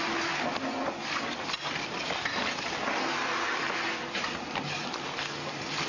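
Playing cards being handled fast at a packing table: quick taps, slaps and rustles of card stacks and packs, over a steady noisy workshop background.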